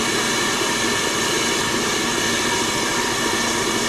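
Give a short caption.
A steady hiss of steam from a standing steam locomotive runs throughout. A diesel-hauled passenger train approaches on the adjacent track.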